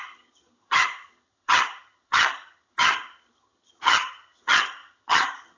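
Shih Tzu puppy barking: eight sharp, loud barks, each less than a second after the last.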